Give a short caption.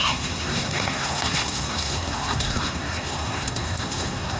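A small dog making a few short, high whines, among scattered light clicks.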